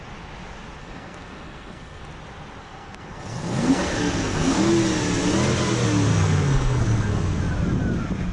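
Ford pickup truck's engine accelerating past at close range, its note rising and falling for about five seconds, over tyre hiss on a wet road. Before that, only a low steady background.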